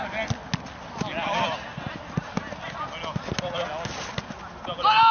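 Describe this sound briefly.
Football players shouting and calling on the pitch, with several sharp knocks of the ball being kicked.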